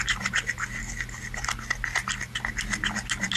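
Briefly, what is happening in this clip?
Wooden stir stick scraping and ticking fast against the sides and bottom of a clear mixing cup as epoxy resin and hardener are stirred together, faint and almost continuous. It is the mixing stage, kept up until the milky strands in the resin clear.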